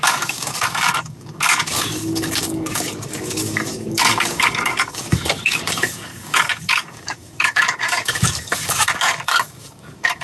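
Plastic toy dishes and play food clattering in irregular small clicks and knocks as they are picked up and set down on a plastic toy kitchen set.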